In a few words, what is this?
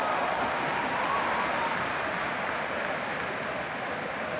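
crowd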